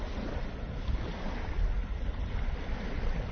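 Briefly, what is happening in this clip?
Small waves lapping and breaking on a rocky, stony shore, with wind blowing across the microphone.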